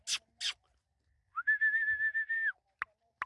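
A person whistling one steady, slightly wavering note for about a second to call a dog to run to him, with a few short, sharp clicking calls before and after it.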